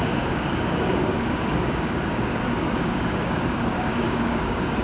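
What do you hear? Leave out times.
Inside a Bombardier Movia C951 driverless metro car in motion: the steady rumble of wheels and running gear on the track.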